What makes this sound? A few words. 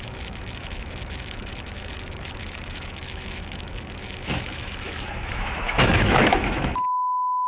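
car crash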